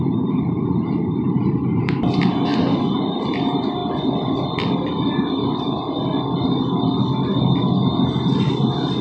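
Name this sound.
store ambience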